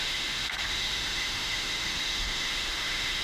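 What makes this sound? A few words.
ambience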